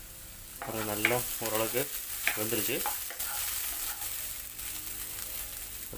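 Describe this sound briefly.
Diced snake gourd and carrot sizzling in oil in a non-stick frying pan and being stirred with a wooden spatula.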